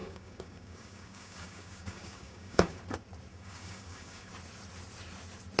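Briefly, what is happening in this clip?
Hands working bread dough on a wooden worktop: scattered soft thumps and knocks.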